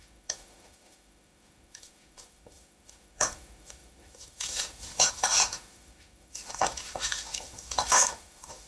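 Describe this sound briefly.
A metal utensil scraping and clinking against a bowl in short bouts, stirring a sticky slime mixture of glue and shaving foam.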